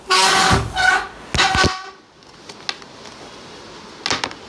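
A short, loud tone of several steady pitches lasting about a second, followed by a few sharp knocks and clicks as the phone recording is handled and covered.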